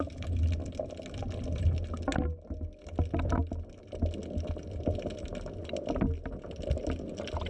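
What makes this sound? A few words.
underwater camera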